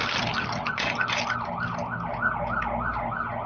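Emergency-vehicle siren in yelp mode, rising and falling quickly about three times a second without a break. A few sharp clicks of plastic toys being handled, the loudest about half a second in.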